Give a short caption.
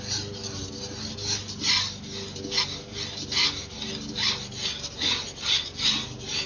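A chef's knife drawn back and forth across a wet polishing whetstone.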